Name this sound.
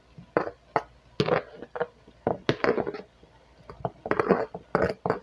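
pots and pans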